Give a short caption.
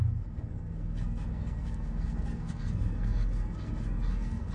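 A man breathing hard with low grunts while he holds up a heavy bush hog blade assembly and spins off its centre nut, with faint metal clicks from the nut and tools.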